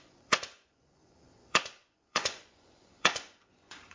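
Pneumatic staple gun firing staples through webbing into a wooden chair frame: five sharp shots, unevenly spaced about half a second to a second apart.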